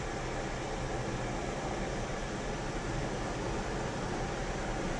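Steady rumble and hiss of a car driving along a road, heard from inside the cabin.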